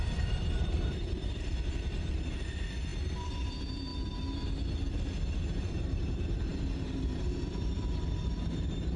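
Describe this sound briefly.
Union Pacific diesel locomotives rolling slowly past around a curve, with a steady low engine rumble and wheel flange squeal that comes and goes in high thin tones.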